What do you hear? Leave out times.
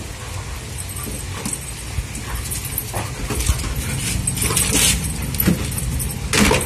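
Doberman puppy scuffling in play against a person, its metal chain collar jangling.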